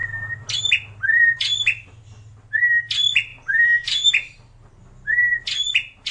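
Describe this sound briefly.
White-rumped shama singing.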